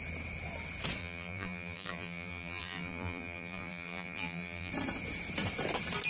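A few faint, scattered clicks and scrapes as a speared tilapia is pulled by hand off the metal prongs of a spear tip, over a steady high-pitched chirring of night insects.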